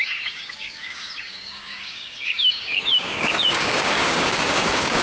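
Woodland birds singing faintly, with chirps and a few short falling whistles. About three seconds in, a plastic tarp starts to be handled, rustling and crackling more and more loudly as it is shaken and folded.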